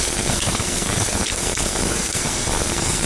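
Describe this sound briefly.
Pork belly sizzling on an electric grill pan, with scattered sharp pops and crackles of spitting fat.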